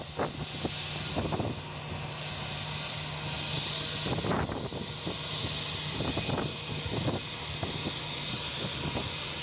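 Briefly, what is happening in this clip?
Jet airliner engines running steadily, a continuous rush with a high steady whine over it.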